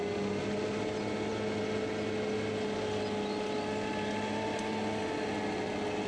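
New Holland farm tractor's diesel engine running at a steady speed while it pulls a cultivator across a field.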